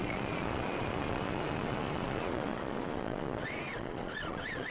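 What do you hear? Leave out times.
Onboard sound of a modified-class RC short course truck racing on dirt: the motor's high whine rises and falls repeatedly with the throttle through corners and straights, over a heavy rush of wind and dirt noise on the truck-mounted camera.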